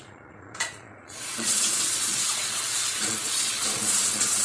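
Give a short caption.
A few light knocks.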